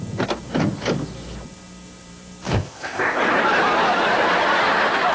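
A few short bursts of laughter, then a sharp click about two and a half seconds in, followed by a steady rushing noise.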